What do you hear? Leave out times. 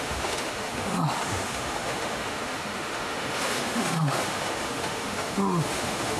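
Rain falling steadily on the car.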